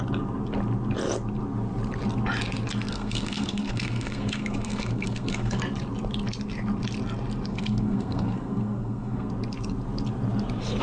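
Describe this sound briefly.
Close-up eating sounds: boiled huozhuzi (developing eggs) being cracked and peeled by hand, with biting and chewing, a scatter of sharp shell clicks and crunches over a steady low hum.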